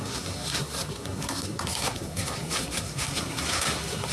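Paper banknotes and the plastic pockets and pages of a cash-envelope binder being handled, giving scattered light rustles, crinkles and clicks over a faint steady low hum.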